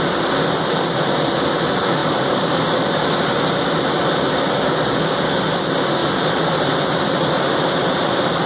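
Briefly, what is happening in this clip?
A 2000 Miyano LM-21 four-spindle CNC turning center running with its spindles spinning, a steady whir that does not change.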